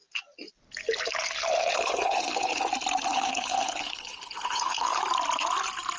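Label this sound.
pouring liquid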